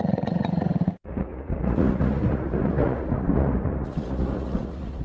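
Stihl 070 two-stroke chainsaw running at speed, cut off abruptly about a second in. After a brief gap comes a steady thunder-like noise effect.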